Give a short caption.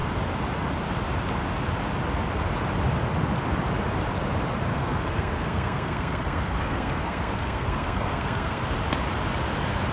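Wood campfire crackling, with sparse sharp pops over a steady rushing background noise.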